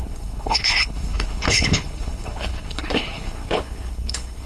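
A handful of short taps and rustles from a hand pressing and smoothing a plastic-covered diamond-painting canvas flat on a table, the sharpest about one and a half seconds in, over a low steady hum.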